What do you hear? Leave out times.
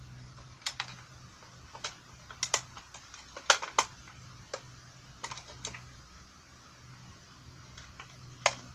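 Irregular clicks, taps and knocks of hard plastic as a toy patrol boat's hull is handled and its battery cover is worked open, with a few louder snaps scattered among the lighter taps.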